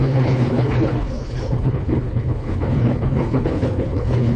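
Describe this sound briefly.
JR East Tokaido Line train running at speed, heard from inside the carriage: a steady low rumble of wheels on rail.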